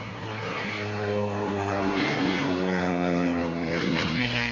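Propeller engine of an aerobatic biplane flying a display, a steady buzz whose pitch slides slowly down.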